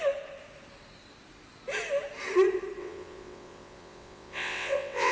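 A woman sobbing and weeping in grief, in three bouts of crying about two seconds apart.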